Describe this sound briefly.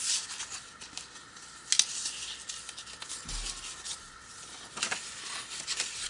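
Pages of a handmade journal made of old ledger paper and book pages being turned and handled: rustling and crinkling, several separate page turns with quieter paper handling between.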